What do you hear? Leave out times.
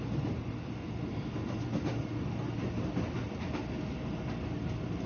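A KRL Commuterline electric train running along the track, heard from inside the carriage: a steady rumble and hum, with a few sharp clicks from the rails.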